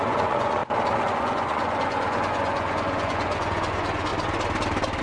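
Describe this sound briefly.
The 1928 Studebaker Commander's 354-cubic-inch six-cylinder gasoline engine running with an even beat.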